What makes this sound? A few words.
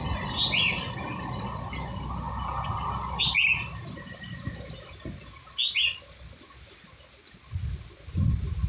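bulbul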